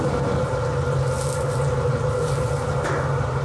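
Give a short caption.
Steady low rumble of the industrial wok's burner and kitchen machinery, under hot oil sizzling as dried shrimp are poured in and stirred.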